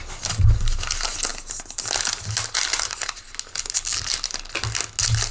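Foil wrapper of a Panini Revolution trading-card pack crinkling and crackling as it is handled and torn open, with a couple of dull handling thumps, one about a second in and one near the end.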